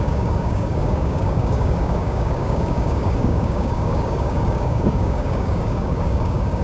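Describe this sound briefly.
A bus driving along, heard from inside the cabin: a steady low rumble of engine and road noise, with a thin, constant whine running over it.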